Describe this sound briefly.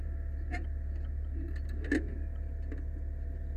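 An aerial ladder fire truck's diesel engine running steadily as a loud low drone, with clicks and knocks of hands and boots on its metal turntable and rails.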